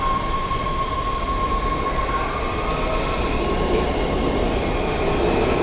USA, Virginia, Washington DC, Metro, Train, Binaural